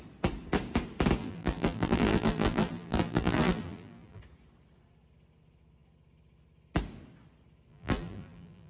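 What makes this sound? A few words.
fireworks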